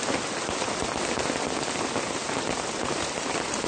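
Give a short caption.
Heavy, steady rain falling on a forest campsite, with many separate drops heard as sharp ticks through the constant hiss.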